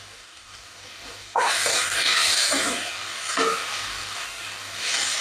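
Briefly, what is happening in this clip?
Chopped tomatoes sizzling in hot oil in a nonstick pan while a wooden spatula stirs them, scraping and knocking against the pan a few times.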